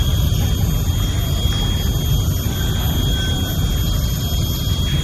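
Steady outdoor background noise: an even hiss and low rumble with a thin, constant high-pitched tone above it. No handpan notes are struck yet.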